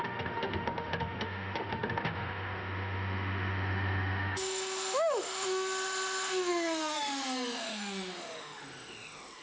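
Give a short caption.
Table-mounted electric router with a bearing-guided flush-trim bit routing a hole in thick plastic.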